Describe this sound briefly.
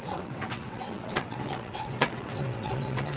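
Van engine running on the move, heard from inside the cabin, as the van drives over a rough dirt road, its body rattling and knocking over the bumps.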